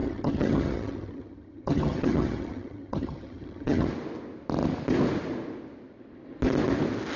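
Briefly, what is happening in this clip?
Volcano 'Noche de Estrellas' 19-shot consumer fireworks cake firing its shots one after another.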